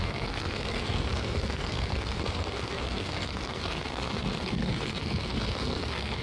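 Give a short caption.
Heavy rain falling steadily on trees and wet paving, a constant hiss with many scattered sharp drop taps.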